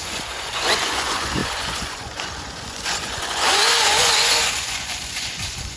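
Battery-powered RC snowmobile running on snow: the electric motor's whine wavers with the throttle over the hiss of the track churning snow, with a rising whine about a second in as it speeds up. It is loudest about four seconds in, as it passes close by.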